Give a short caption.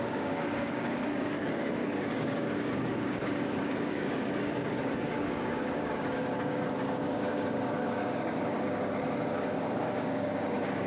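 Plastic shredder running steadily under load, its motor's steady drone mixed with the noise of plastic bottles and bags being ground into flakes.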